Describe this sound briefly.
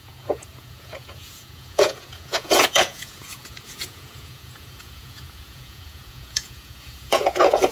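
Hard plastic accessory tools of a Hoover WindTunnel upright vacuum clicking and clattering as they are handled on the machine, in four short bursts of clicks.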